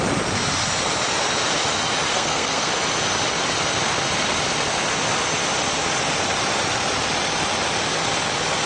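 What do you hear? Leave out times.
Makita angle grinder fitted with a grinding-cutter blade, running at full speed while cutting into a stone slab: a steady high whine over the dense hiss of the blade on stone.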